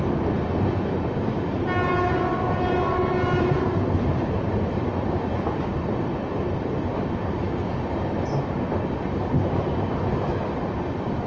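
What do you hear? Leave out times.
Express train running at speed, heard from the doorway of a coach: a steady rumble of wheels on rail.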